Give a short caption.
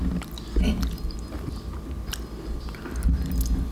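Close-miked chewing of macaroni and cheese.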